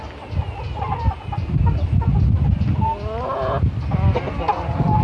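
Chickens clucking, several short calls with one longer drawn-out call about two and a half seconds in.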